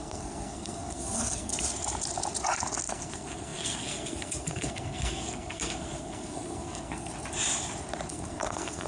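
Scattered crunching and scuffling on icy snow as small dogs play, paws scrabbling and feet stepping, with a denser run of crunches about eight and a half seconds in.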